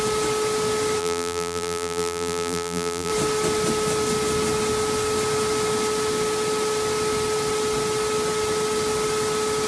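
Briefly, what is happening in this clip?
A steady electrical hum with a few higher overtones throughout.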